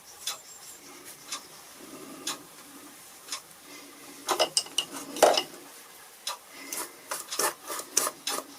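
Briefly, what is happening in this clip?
A watercolour brush dabbing and stroking on paper and palette: bursts of quick light taps.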